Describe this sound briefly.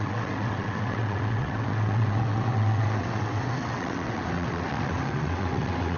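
KiHa 187 diesel railcar's high-output diesel engines revving as the train pulls away.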